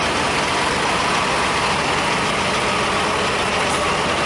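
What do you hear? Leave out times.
Diesel semi-truck engines idling with a steady low drone.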